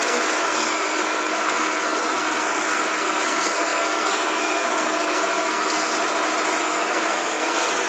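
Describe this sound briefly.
Vegetable harvesting machine with a conveyor of steel bowls running steadily: a continuous machinery hum with several steady tones and a few faint clicks.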